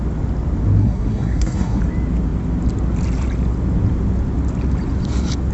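Steady low seaside rumble of wind and water, with a few faint clicks and small chirps.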